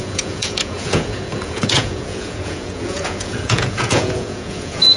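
A 1500 W convenience-store microwave oven being worked by hand: a string of knocks and clunks from its door and handle, the loudest a sharp clunk about four seconds in. A short high beep comes near the end.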